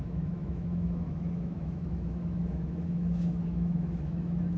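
Steady low mechanical hum with a low rumble underneath, as from supermarket refrigerated display cases, with a faint tick or two near the end.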